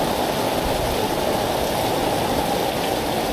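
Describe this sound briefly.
Very heavy tropical rain pouring steadily onto a flooded street and drumming on an umbrella overhead, a constant loud rush.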